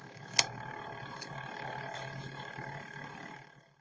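Hands handling paper and a small metal compass embellishment on a journal page, with one sharp click about half a second in and two fainter ticks after it, over a faint steady hum.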